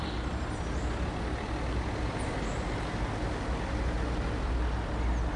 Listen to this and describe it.
Soundscapes > Urban
2025 04 11 18h08 - Quillan XY
Subject : XY recording of the bus stop center of Quillan Date YMD : 2025 04 11 18h08 Location : Quillan France. Hardware : Zoom H2n XY Weather : Processing : Trimmed and Normalized in Audacity. Notes : Facing north.
2025, Spring, Xy, April, Quillan, France